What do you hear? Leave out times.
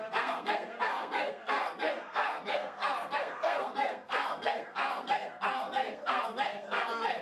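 Loud, rapid shouted prayer from a man's voice, unbroken, with a crowd of voices praying aloud at the same time.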